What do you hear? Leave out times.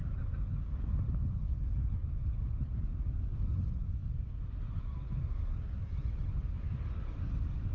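Wind buffeting the microphone while riding a bicycle outdoors: a loud, steady, deep rumble.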